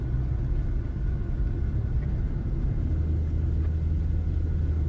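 Steady low rumble of a car driving, heard from inside the cabin. The low hum deepens and strengthens about halfway through.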